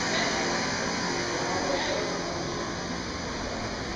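Steady hum of a busy museum gallery: an even background noise with indistinct voices of passing visitors.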